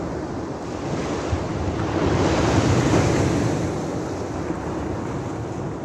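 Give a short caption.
Small sea waves breaking on a pebble beach.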